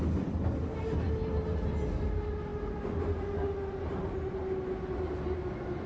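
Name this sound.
metro train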